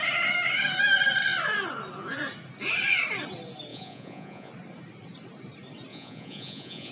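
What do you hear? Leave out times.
Female cat in heat yowling as a mating ends: a short cry.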